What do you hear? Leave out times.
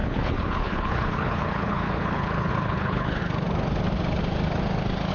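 An 18 hp super kart's engine running at racing speed, heard from onboard, its pitch rising and falling with the throttle through the lap.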